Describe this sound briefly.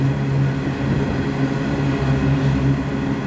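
Diesel locomotives of a coal train running steadily, a low hum with several steady tones over a haze of wind noise.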